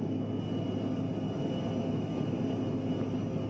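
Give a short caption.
CRJ-900's rear-mounted General Electric CF34 turbofans heard from inside the cabin.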